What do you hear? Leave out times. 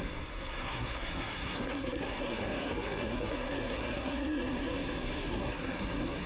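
300 dirt bike engine being ridden, revving up and falling back over and over as the throttle is worked, heard from the rider's seat.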